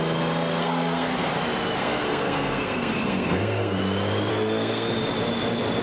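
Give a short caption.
Toyota Supra race car's turbocharged straight-six running on a chassis dyno, held at a fairly steady speed rather than swept through a full-throttle pull.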